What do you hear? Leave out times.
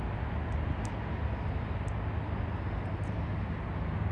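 Steady low rumble of airport background noise, with distant jet aircraft and traffic blended together and nothing standing out.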